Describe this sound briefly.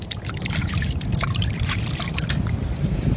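Hands rinsing in a shallow rock pool of seawater: a quick run of small splashes and drips.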